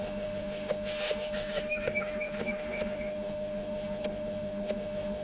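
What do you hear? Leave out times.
Steady hum in two low tones.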